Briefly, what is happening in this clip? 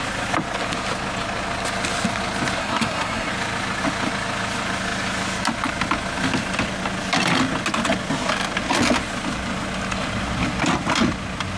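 Steady low hum of the van's 2.5-litre turbo-diesel engine idling.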